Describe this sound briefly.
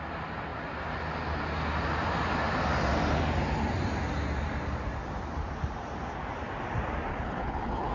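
A car going by on the street.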